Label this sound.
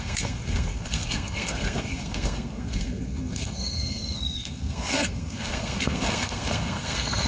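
bird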